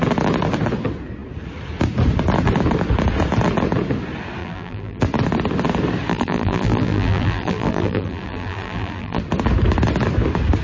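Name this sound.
fireworks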